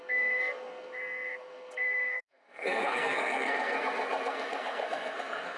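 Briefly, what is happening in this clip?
An RC truck's reversing beeper.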